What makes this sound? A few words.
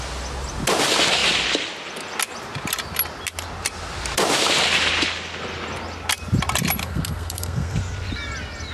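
rifle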